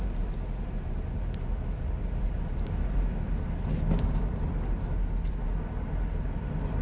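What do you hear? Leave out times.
Car driving on the road, with a steady low engine and tyre rumble picked up by a car-mounted phone.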